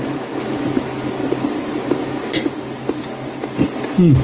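Eating sounds: a few light clicks of a utensil against a plate, the sharpest about two and a half seconds in, then a short falling hum of the voice near the end.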